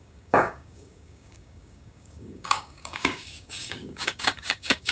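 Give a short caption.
Brass hand-held papad press being screwed closed after filling.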